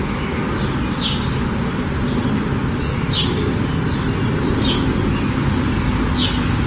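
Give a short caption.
House sparrow chirps.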